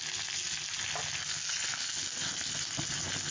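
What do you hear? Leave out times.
Curry leaves and dried red chillies sizzling in hot oil for a South Indian tempering.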